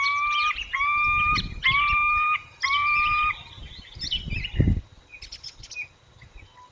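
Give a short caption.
Peregrine falcon calling at its nest: a series of four drawn-out, slightly rising calls.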